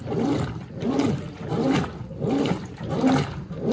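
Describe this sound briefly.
Brastemp BWH15 top-load washing machine agitating a load of jeans and sweatshirts in soapy water.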